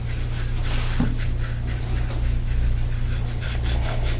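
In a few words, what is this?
scraping tool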